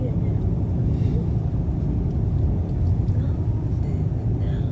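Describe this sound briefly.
A car driving along a street, heard from inside the cabin: a steady low rumble of engine and road noise.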